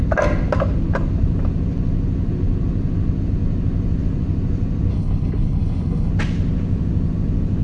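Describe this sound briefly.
Hand tools clinking and knocking against a Toyota 2AR-FE engine block on an engine stand: scattered sharp metal clicks, a few ringing briefly, over a steady low shop hum.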